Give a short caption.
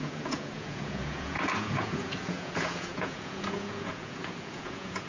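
Light metallic clicks and ticks of a screwdriver working small screws out of the CPU socket's retention bracket on a motherboard. They come irregularly.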